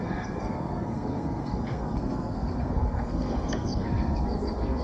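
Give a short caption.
Birds chirping and calling over a faint, steady low rumble of outdoor background noise.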